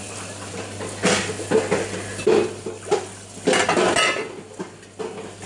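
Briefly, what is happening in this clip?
Metal dishes, pots and cutlery clattering and clinking at irregular moments as they are handled and stacked during dishwashing, over a steady low hum.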